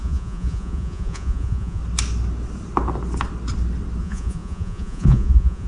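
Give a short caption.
Light scattered clicks and taps from a precision screwdriver and small parts of a baitcasting reel being handled.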